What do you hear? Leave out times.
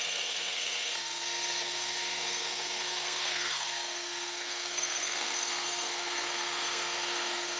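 Align T-Rex 500 E electric RC helicopter.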